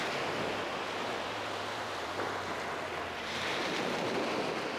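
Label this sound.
surf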